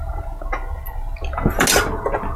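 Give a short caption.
Scattered light clicks and taps of a braided cable and its plug being handled over a game console's plastic lid.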